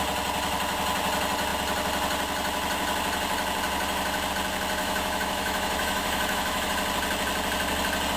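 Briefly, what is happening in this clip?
Pressurized rhombic-drive Stirling engine running steadily with a rapid, even mechanical beat, driving its generator under an electrical load of lamps.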